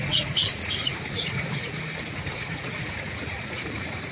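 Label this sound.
bird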